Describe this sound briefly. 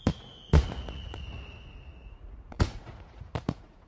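Fireworks going off: an irregular run of sharp bangs, several close together.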